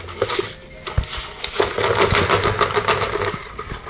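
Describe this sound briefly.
Battery-powered cat toy with a feather that pops out of its holes: scattered taps and knocks on its plastic shell.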